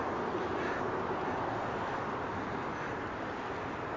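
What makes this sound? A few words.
surf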